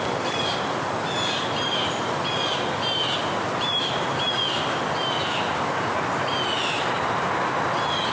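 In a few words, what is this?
bird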